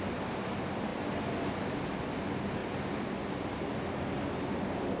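Steady rumbling railway and traffic noise with a low, even engine hum running beneath it.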